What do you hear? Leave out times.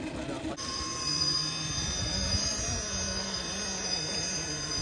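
Electric motors and geared drivetrains of Traxxas TRX-4 scale RC crawlers whining as they creep over rock, the pitch wandering up and down with the throttle.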